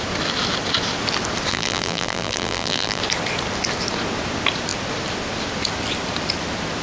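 Ragdoll cat grooming itself, licking its paw and fur close to the microphone: a run of soft, irregular tongue clicks, with one louder click about half a second in, stopping about six seconds in as it lifts its head.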